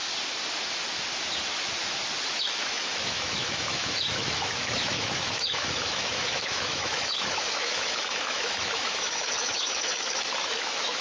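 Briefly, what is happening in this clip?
Forest ambience: a steady rushing noise that slowly grows louder.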